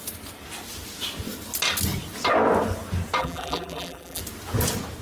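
Scattered knocks and clicks of kitchen handling, with a louder brief sound about two seconds in.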